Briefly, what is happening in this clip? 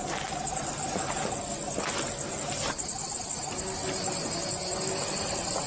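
Insects chirping in a steady, high-pitched stream.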